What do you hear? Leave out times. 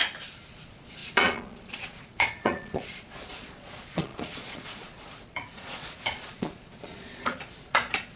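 Hand EMT conduit bender and thin-wall steel conduit being worked on a concrete floor.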